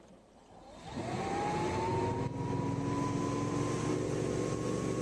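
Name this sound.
motorboat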